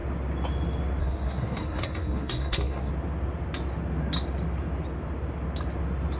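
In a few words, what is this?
spoon on glass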